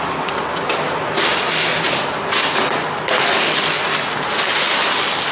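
Tissue paper and cardboard packaging rustling and crinkling as a tissue-wrapped parcel is handled and lifted out of a box, in two spells starting about one and a half seconds in and again past the three-second mark.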